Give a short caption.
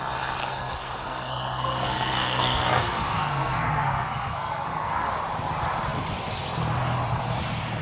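Aircraft engine drone from a plane flying over.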